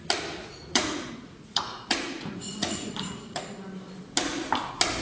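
Wooden chess pieces set down on the board and the chess clock button slapped in quick alternation during a blitz game: about ten sharp knocks and clicks, some in quick pairs.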